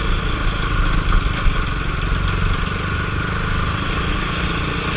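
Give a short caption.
KTM Duke 390's single-cylinder engine running steadily at low speed up a rough dirt track, with a few short jolts over the bumps.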